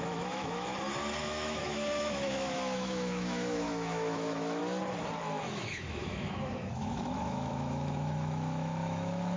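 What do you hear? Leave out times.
Engine of a turbocharged 3,500 hp Dodge Viper drag car revving and running, in several short clips. The pitch climbs, drops and climbs again.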